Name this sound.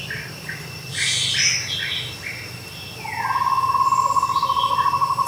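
birds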